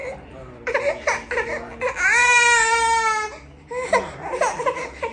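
A baby fussing and crying, with one long, loud wail a little past two seconds in.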